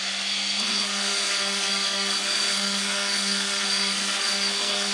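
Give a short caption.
A bandsaw running and winding down.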